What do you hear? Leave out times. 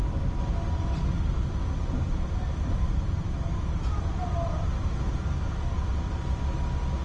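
Single-car diesel railcar heard from inside: a steady low engine drone and wheel-on-rail rumble.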